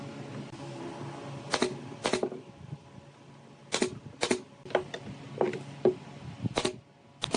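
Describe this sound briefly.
Brad nailer firing brads into wooden slats and a curved frame: sharp snapping shots, singly, in quick pairs and in short runs, several dozen in all.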